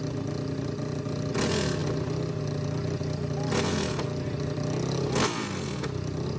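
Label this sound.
ATV engine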